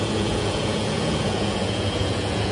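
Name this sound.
excavator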